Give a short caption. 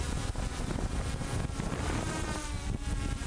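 Multicopter's electric motors and propellers buzzing close to the microphone, with wind buffeting the microphone.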